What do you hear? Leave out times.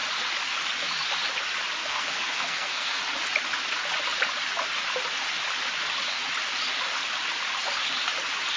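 Small stream running steadily.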